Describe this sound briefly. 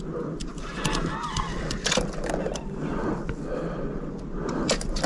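Fly rod and reel being handled: a few sharp clicks over soft rustling of the fly line.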